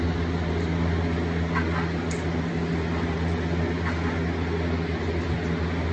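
Steady low mechanical hum of a running appliance, unchanging throughout.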